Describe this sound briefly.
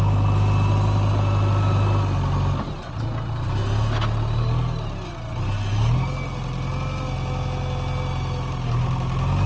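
JCB 3DX backhoe loader's diesel engine running steadily while it works soil with the front loader bucket.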